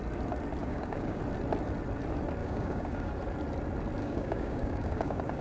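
Steady rushing road and wind noise of travel in a moving vehicle, with a few faint ticks.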